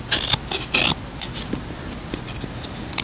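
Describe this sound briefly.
A large fixed-blade knife carving a piece of wood: short, sharp scraping cuts as shavings come off, at an irregular pace with short pauses, sometimes several in quick succession.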